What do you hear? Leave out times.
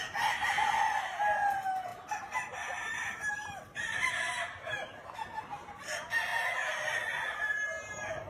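Several gamefowl roosters crowing over one another in bouts.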